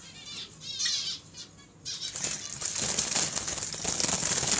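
Java sparrows give a few faint high chirps in a wire cage. A little over two seconds in, a loud flurry of wingbeats breaks out as the birds flutter about the cage while a hand reaches in to catch one.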